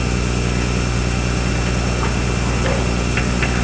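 Room tone in a pause between spoken sentences: a steady low hum with hiss, and a couple of faint ticks a little over three seconds in.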